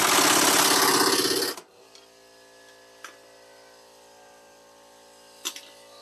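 Impact wrench hammering rapidly for about two seconds as it runs a control arm bolt tight, then it stops. A faint steady hum follows, broken by two sharp clicks.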